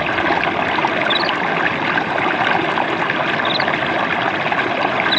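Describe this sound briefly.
Water babbling and trickling steadily, as from a small stream.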